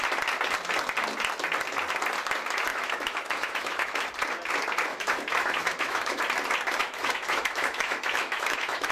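An audience applauding: steady clapping from many hands that dies away near the end.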